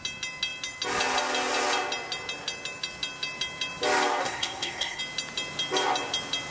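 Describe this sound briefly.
Level-crossing bell ringing in quick, even strokes as a CN freight approaches. The lead EMD SD70M-2 locomotive's air horn sounds long, long, short, long, the standard grade-crossing signal, each blast louder as it nears.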